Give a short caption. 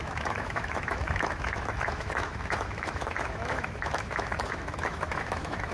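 A crowd applauding: many people's hands clapping together without a break.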